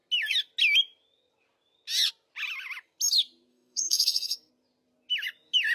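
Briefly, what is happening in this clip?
Oriental magpie-robin singing.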